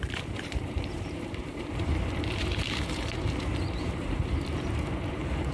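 Low, fluctuating rumble of wind buffeting the microphone while riding a bicycle along a paved path, with a few faint clicks and rattles.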